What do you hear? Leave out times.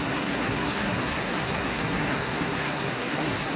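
Rushing white water of the Brooks River, a steady, even rush with no breaks.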